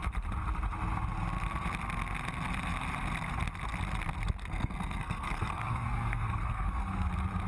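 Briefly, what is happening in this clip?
Racing kart engine running hard on track, its pitch rising and falling again and again as the driver accelerates and lifts through the corners, over a constant rumble.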